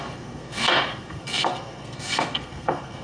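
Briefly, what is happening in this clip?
A chef's knife dicing a yellow onion on a plastic cutting board.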